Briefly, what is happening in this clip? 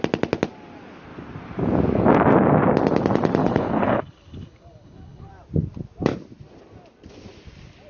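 Automatic machine-gun fire on a live-fire range.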